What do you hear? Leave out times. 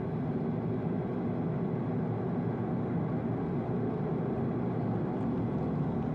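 Boeing 737-500's CFM56 jet engines heard inside the cabin over the wing: a steady, heavy rumble that slowly grows louder as the aircraft rolls along the runway, with a faint high whine climbing in pitch.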